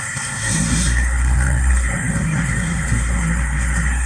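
Car engine and road rumble heard from inside the cabin while driving. It grows louder a little over half a second in, as the car pulls forward.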